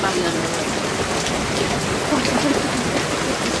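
Steady rain falling, an even hiss that holds level throughout, with faint voices in the background.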